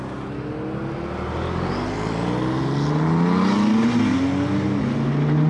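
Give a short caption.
Porsche sports cars accelerating hard away one after another. Each engine note climbs steeply through the revs and drops sharply at every upshift.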